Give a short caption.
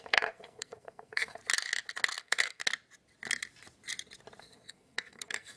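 Small polymer clay charms clicking and clattering against each other and a clear plastic compartment box as they are handled and rummaged through.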